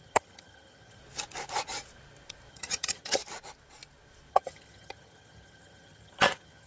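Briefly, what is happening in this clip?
Large knife cutting a scaly fish into pieces on a wooden chopping block.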